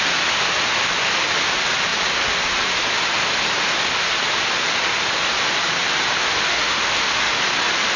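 Rain falling on tree leaves: a steady, even hiss.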